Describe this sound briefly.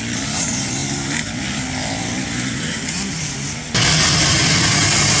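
Dirt bike engines revving and passing by, their pitch rising and falling as the riders work the throttle.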